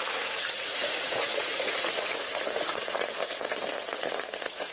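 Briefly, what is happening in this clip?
Raw chicken pieces frying in hot oil in a cast-iron kazan: a loud sizzle bursts up as the first piece goes in, with crackling and spitting, and flares again several times as more pieces are dropped in.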